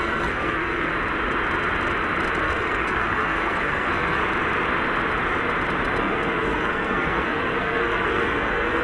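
Steady jet engine noise from aircraft running on the ground, with a faint tone that rises slightly near the end.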